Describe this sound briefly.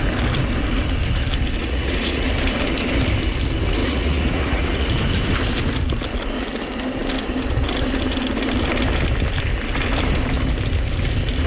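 Wind rushing over a chest-mounted action camera's microphone as a Specialized Turbo Levo SL e-mountain bike rolls fast down a dirt singletrack, tyres crunching and the bike rattling.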